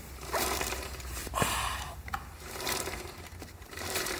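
Kawasaki Z650 rear wheel spun by hand on a stand, its drive chain running over the rear sprocket with a whirring, scraping sound that swells and fades every second or so, with a few light clicks.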